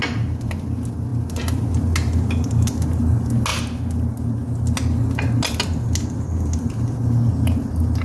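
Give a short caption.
Scattered clinks and taps of cutlery and dishes over a steady low hum.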